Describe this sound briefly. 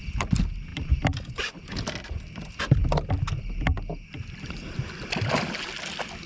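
Irregular knocks, clicks and low thumps of handling on a fishing boat as a hooked bass is fought on rod and reel, over a steady high chirring of crickets.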